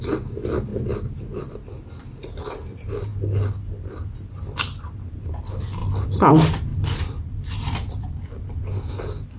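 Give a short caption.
Potato chips being bitten and chewed close to the microphone.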